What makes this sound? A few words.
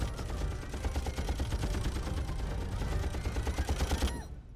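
machine gun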